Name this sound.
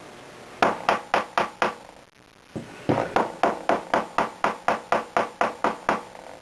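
mallet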